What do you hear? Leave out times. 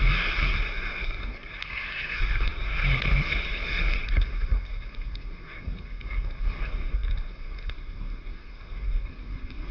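Wind buffeting the microphone over the scrape and hiss of skis or a snowboard sliding on snow.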